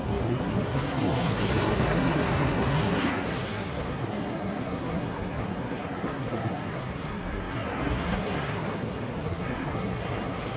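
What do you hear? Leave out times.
Ocean surf breaking and washing up the beach in a heavy swell, the rush rising and falling in surges, with wind buffeting the microphone.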